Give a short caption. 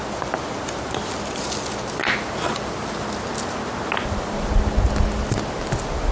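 Stones being set down and knocked against each other while a fire ring is built: a few separate clacks and knocks.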